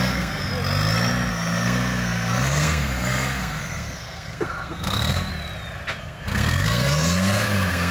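Off-road 4x4's engine revving up and down as it drives through deep mud, with a high whine rising and falling with the revs. The loudest part is a long rising rev about six and a half seconds in.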